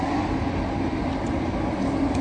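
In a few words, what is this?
truck engine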